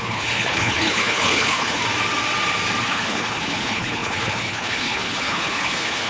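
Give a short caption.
Steady supermarket background noise: a constant low hum under an even rushing din, with faint brief sounds now and then.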